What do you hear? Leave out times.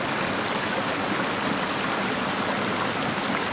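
Creek water rushing steadily over a rock ledge and small cascades.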